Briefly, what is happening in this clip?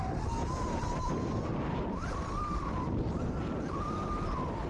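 Electric dirt bike's motor whining, its pitch constantly rising and falling with the throttle, over a steady rush of noise.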